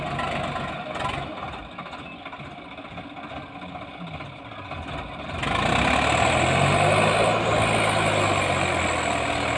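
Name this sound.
tractor engine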